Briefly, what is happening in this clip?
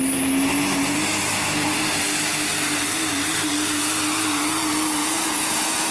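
Super stock diesel Dodge Ram pulling truck at full throttle under the load of a pulling sled.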